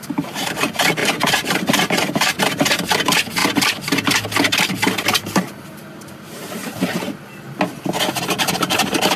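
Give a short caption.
Metal hand plane shaving an old wooden dough table in quick, repeated strokes, broken by a few short pauses.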